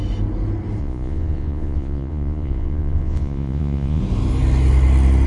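Low, steady motor-vehicle rumble that grows louder about four and a half seconds in.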